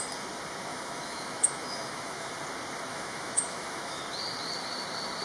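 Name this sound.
bird call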